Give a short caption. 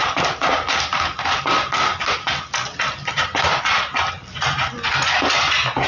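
Spoon stirring and tapping against a plastic bowl while mixing a wet, doughy bait mix of shredded fish meat and corn binder.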